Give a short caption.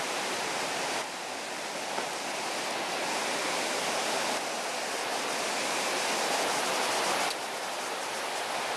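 East Lyn River rushing and tumbling over boulders and rapids: a steady, loud roar of white water, shifting suddenly in loudness a few times.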